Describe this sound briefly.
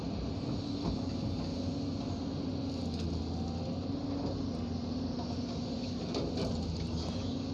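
Excavator's diesel engine running steadily under load, heard from inside the cab, with a few sharp knocks from the working machine along the way.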